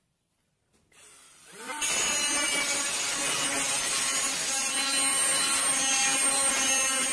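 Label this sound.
angle grinder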